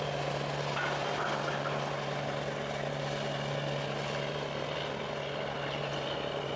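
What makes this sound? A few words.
diesel engine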